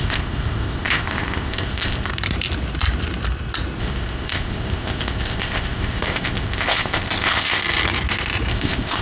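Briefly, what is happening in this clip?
Clear plastic blister tray crinkling and clicking as tiny plastic miniature pieces are popped out of it and handled. Irregular sharp clicks throughout.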